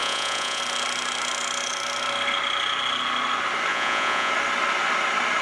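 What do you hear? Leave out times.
Milling machine running with an end mill cutting a small flat into a steel shaft, the seat for a set screw. The machine sound is steady.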